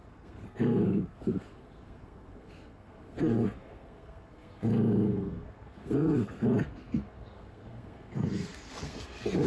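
Poodle growling in play while tugging at a sock: a string of short growls, about nine, some lasting up to a second. Near the end there is a rustle as the dog scrambles on the bedding.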